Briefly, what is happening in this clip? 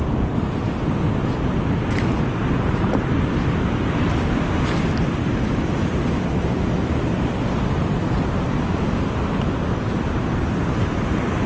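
Surf breaking and washing up the beach as a steady rushing noise, with wind buffeting the microphone.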